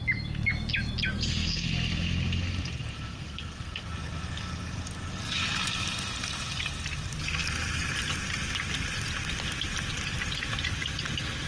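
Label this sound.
frying oil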